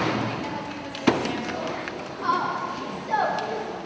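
Children's voices speaking on a stage, with one sharp thump a little over a second in.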